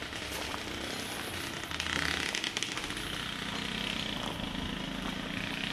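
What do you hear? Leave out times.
Steady outdoor background noise with a low hum underneath.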